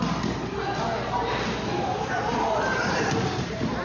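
Many children's and adults' voices talking and calling over one another in a large hall, with scattered short thuds of feet and bodies on the mats.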